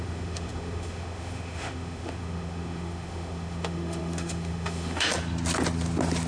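A steady low mechanical hum, with a handful of sharp knocks or footstep-like clicks in the last two seconds.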